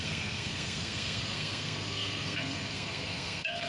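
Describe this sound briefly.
Metal clinks and taps as a Mahindra Bolero gearbox's gear cluster and shafts are worked into the casing during reassembly.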